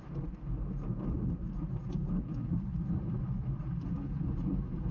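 Steady low rumble of a car being driven in city traffic, heard from inside the car: engine and road noise, with a few faint light ticks.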